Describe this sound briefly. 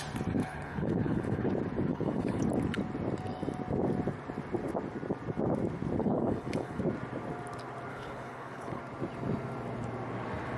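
A hand sloshing and stirring through shallow seawater over sand and shells.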